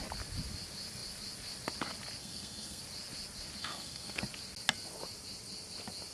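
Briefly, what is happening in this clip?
Insects chirring steadily in a high, finely pulsing band, with scattered clicks of metal pots.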